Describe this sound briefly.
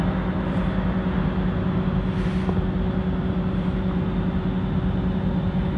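Approaching EMD diesel freight locomotives running with a steady low drone between horn blasts.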